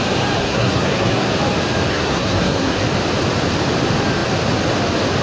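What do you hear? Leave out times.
A large waterfall pouring down a rock face onto boulders: a steady, loud rush of water.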